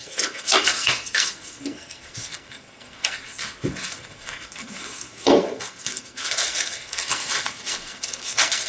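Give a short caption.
Construction paper rustling and crinkling as hands pinch and press folded paper strips onto a paper-chain loop, with scattered light clicks.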